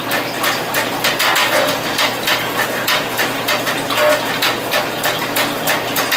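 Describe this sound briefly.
Electric guitar picked at low volume: a run of sharp, clicky pick attacks with short notes between them.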